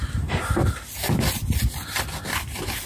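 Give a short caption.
Cloth rubbed back and forth in short, repeated strokes along the edge of a motorhome's acrylic double-glazed window pane, degreasing it with acetone before regluing.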